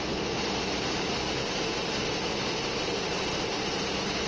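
Steady rushing noise on the flight deck of a Boeing 747 in the climb: airflow around the cockpit and the air-conditioning, running evenly without change.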